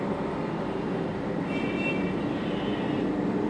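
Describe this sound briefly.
A steady low mechanical hum, with thin higher-pitched whining tones that come and go several times.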